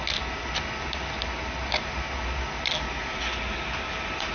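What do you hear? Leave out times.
Handling noise while a camera is moved over small 3D-printed plastic parts: about eight light clicks and taps at uneven intervals, over a faint steady machine hum.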